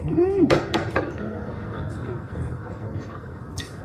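Close-miked chewing of noodles and rice cakes, with a short rising-and-falling voiced sound and three sharp clicks about a second in.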